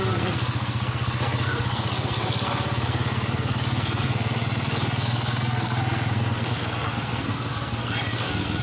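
Small motorcycle engine running steadily while riding, a low, even rumble that gets quieter for the last few seconds.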